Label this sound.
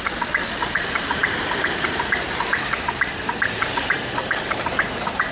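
footsteps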